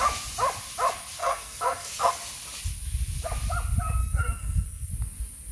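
Hunting dogs barking off in the undergrowth: a steady run of about seven barks, roughly two a second, then a few higher-pitched yelps about three and a half to four and a half seconds in.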